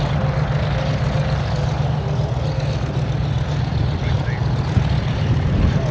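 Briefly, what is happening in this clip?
Douglas DC-3's two radial piston engines running at taxi power with the propellers turning.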